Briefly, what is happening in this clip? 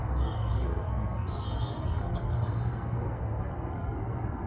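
Steady low outdoor background rumble.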